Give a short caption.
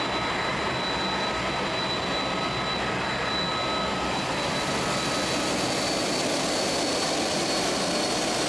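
Airliner engines running at an airport, a continuous rush with a steady high whine.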